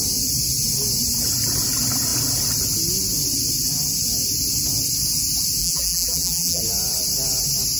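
Loud summer chorus of cicadas: a steady, high, unbroken buzz with no pauses.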